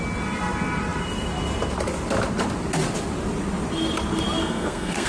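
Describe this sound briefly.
Petrol being filled into a motorcycle's tank at a forecourt pump over a steady background hum.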